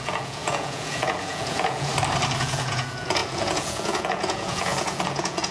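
Gas flame effects of the Mirage volcano show burning in bursts from the volcano top and the fire jets on the water: a loud, crackling hiss over a low rumble.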